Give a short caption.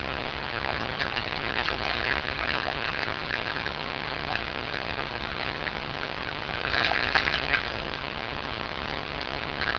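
Shallow creek running, with irregular bursts of splashing as deer wade through the water.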